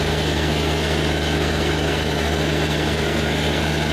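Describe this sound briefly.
A drain-clearing machine's engine running steadily.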